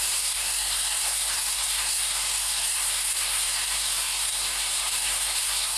Bacon cooking in a cast-iron pan
Bacon sizzling on a stove. Minimal pops and splatters, mostly a low, constant sizzle. 60Hz band was cut due to fridge noise next to the pan. Recorded on a Tascam DR-40X and edited in Audition.
bacon, cook, cooking, food, fry, frying, kitchen, pan, sizzle, sizzling, stove